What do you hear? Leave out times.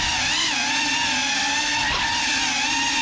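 GEPRC CineLog35 cinewhoop quadcopter's motors and propellers whining, the pitch shifting up and down with the throttle.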